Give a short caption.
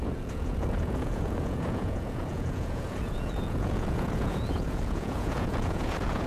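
A motorcycle riding along a road, its engine and tyre noise under heavy wind buffeting on the microphone.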